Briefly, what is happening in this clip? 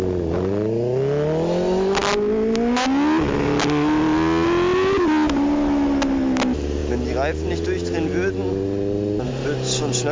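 Honda CBR650R inline-four engine idling.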